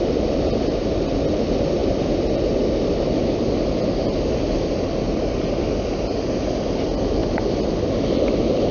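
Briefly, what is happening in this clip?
Fast, shallow stream rushing through whitewater: a steady, even rush of water.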